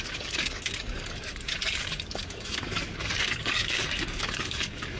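Foil sandwich wrappers crinkling and crackling as they are handled, louder about half a second in and again around three and a half seconds in.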